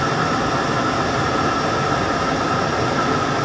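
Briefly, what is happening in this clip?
Airbus ACH135 helicopter's twin turbine engines running steadily: a constant high whine over an even rushing noise.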